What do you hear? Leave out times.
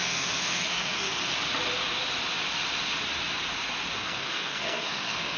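Steady hiss of rain and of tyres on a wet street, swelling gently a couple of times as vehicles pass.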